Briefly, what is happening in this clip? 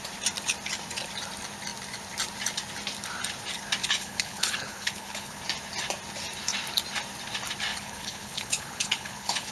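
Baby raccoon chewing food held in its paws: faint, irregular crunching clicks over a steady low hum.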